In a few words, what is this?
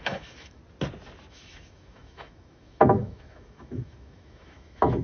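power drill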